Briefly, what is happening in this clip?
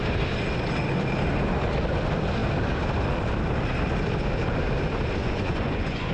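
Gravity Group Timberliner coaster train running at speed on a wooden roller coaster track.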